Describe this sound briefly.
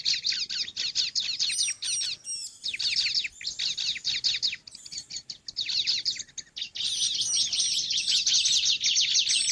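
Bar-winged prinias (ciblek) singing: long, fast, chattering trills of rapidly repeated high notes, broken by short pauses and separate thin, higher notes.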